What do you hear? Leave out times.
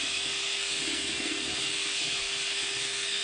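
Electric hand mixer running steadily, its beaters whirring through batter in a glass bowl, with a constant hum that holds one pitch throughout.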